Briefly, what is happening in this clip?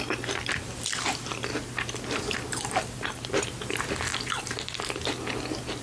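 Close-miked biting, crunching and chewing of crispy fried food and chili cheese fries, with dense irregular crackles and no pauses. A faint steady low hum runs underneath.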